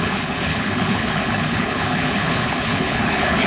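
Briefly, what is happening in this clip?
Kitchen extractor hood fan running steadily on a raised setting.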